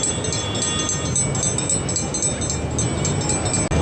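Steady low rumble of outdoor background noise, with a brief dropout just before the end.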